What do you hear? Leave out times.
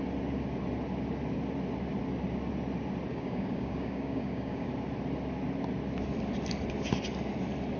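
Steady low machine hum filling a small room, unchanging throughout.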